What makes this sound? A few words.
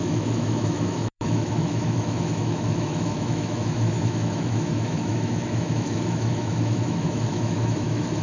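kitchen noise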